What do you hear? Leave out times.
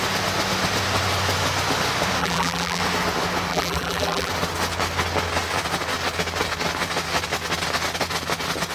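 Black Cat 'flashing signal' novelty firework burning.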